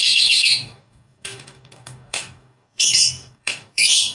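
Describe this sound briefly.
Lovebird giving a long ngekek.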